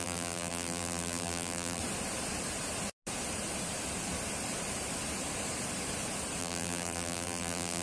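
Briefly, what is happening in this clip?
River rapids: white water rushing steadily over and around rocks, loud and even.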